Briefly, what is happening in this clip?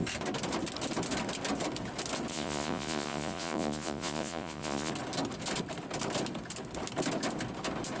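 Heavy rain beating on a vehicle's roof and glass, a dense, steady patter of drops.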